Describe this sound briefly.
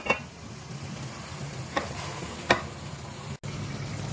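A wooden spatula knocks and scrapes against an aluminium cooking pan.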